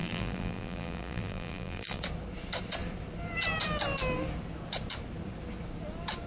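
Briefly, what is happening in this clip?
Cats meowing quietly: a string of short high-pitched mews, most falling in pitch.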